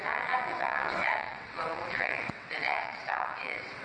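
A voice speaking throughout, the words indistinct, with one sharp click about two and a half seconds in.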